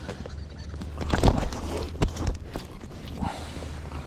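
A small rainbow trout being landed through an ice-fishing hole: scattered knocks and slaps as the line is pulled up by hand and the fish comes onto the ice, over a low steady rumble.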